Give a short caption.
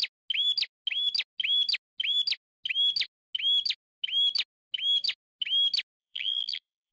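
A prenjak (prinia) calling.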